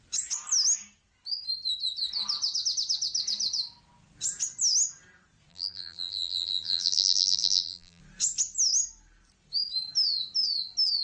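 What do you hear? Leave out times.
Purple-throated sunbird singing.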